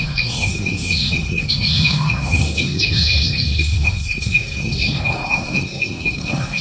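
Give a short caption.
Swiftlet calls, repeated chirps and twitters, over a steady fast-pulsing high trill.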